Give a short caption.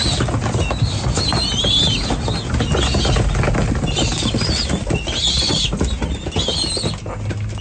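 A flock of racing pigeons flapping and shuffling about a wooden loft, with wing claps and knocks of wings and feet on the wood.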